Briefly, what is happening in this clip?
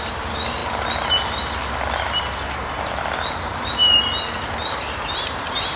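Songbirds singing outdoors.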